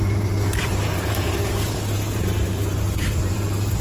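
A car running steadily, with a low, even hum.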